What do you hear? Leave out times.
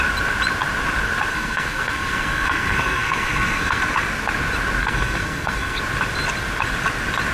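A horse's shod hooves clopping on a tarmac road at a walk, a steady run of light clicks. Under them runs a steady high hum and a low rumble of wind on the microphone.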